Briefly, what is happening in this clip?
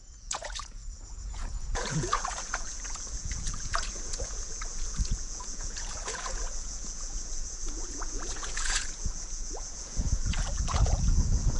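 Water sloshing and knocking.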